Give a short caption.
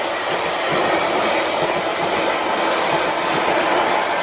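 EFVM passenger train's coaches rolling past close by.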